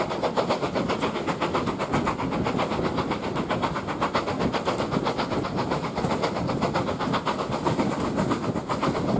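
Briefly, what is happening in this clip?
Steam-hauled passenger train running at speed, heard from an open carriage window: a steady rumble and clatter of the coach wheels on the track, with air rushing past.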